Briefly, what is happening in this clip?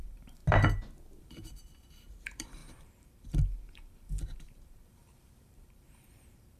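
A person chewing sausage, with about five sharp clicks and knocks from handling chopsticks and tableware.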